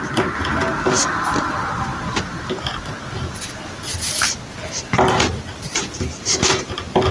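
Ballpoint pen scratching faintly on paper as digits are written, with a few sharper taps in the second half.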